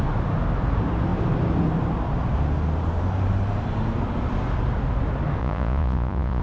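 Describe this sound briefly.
Steady city street traffic: passing motor vehicles with a low engine rumble that swells and fades as they go by, over a continuous wash of road noise.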